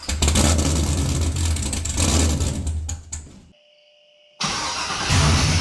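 LQ4 6.0-litre V8 on its first start-up, cold, catching and running loudly for about three and a half seconds. The sound breaks off abruptly for about a second, then the engine runs again and gets louder as throttle is given.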